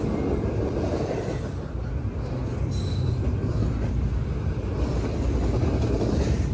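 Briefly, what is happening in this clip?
Double-stack intermodal well cars of a freight train rolling past close by: a steady loud rumble and clatter of steel wheels on rail.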